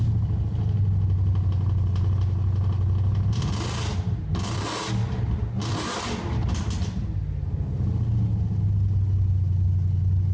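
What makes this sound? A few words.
car exhaust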